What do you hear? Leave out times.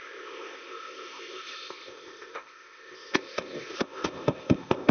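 Hammering on wood.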